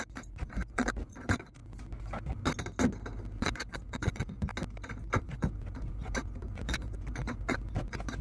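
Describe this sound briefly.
Small glass beer bottles clinking against each other as they are set in rows in a bar fridge. There are many irregular clinks over a steady low hum.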